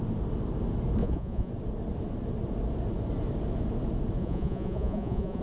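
A car cruising on an expressway, heard from inside the cabin: a steady low rumble of tyre and wind noise.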